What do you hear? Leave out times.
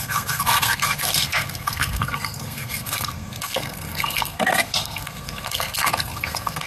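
Water splashing and dripping in a stainless steel basin as a whole plucked chicken is washed and cut with a cleaver. The sound comes as irregular short splashes and clicks.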